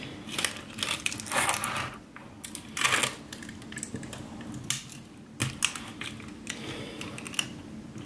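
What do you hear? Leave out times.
Kapton tape being pulled off the roll and wrapped around a block of six 18650 lithium-ion cells: irregular crackling of the tape and clicks of the cells being handled.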